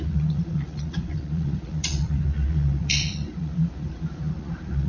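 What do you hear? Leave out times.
A person chewing a mouthful of food, with three short wet mouth smacks.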